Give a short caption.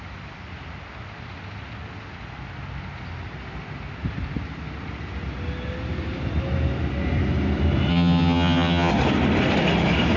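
Electric city tram approaching and passing on grass-set rails.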